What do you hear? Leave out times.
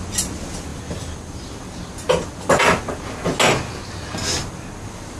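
Small bonsai hand tools being picked up and set down: about five short clicks and knocks at uneven intervals.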